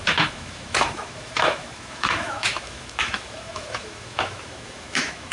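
Footsteps of soft house slippers on a tiled floor: a steady walk of about ten short slaps, roughly one every two-thirds of a second.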